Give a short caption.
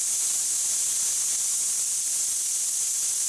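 Chicken pieces frying in a deep frying pan, giving a loud, steady high sizzle.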